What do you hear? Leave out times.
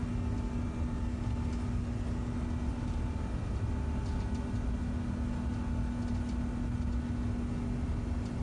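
Inside the cabin of an Airbus A350-941 rolling on the ground, its Rolls-Royce Trent XWB-84 engines at low thrust.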